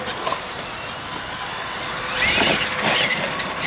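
Radio-controlled monster truck running on a dirt track, its motor whining up and down in short spurts, loudest about two and a half to three seconds in.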